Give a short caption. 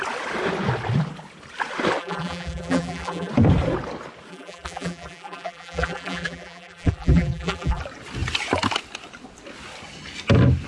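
Canoe paddling in shallow water: the paddle swishes and splashes in irregular strokes, with a few sharp knocks of the paddle against the canoe's hull.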